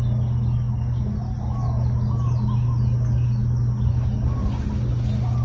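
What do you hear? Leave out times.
Outdoor ambience: birds calling repeatedly in short chirps over a steady low hum.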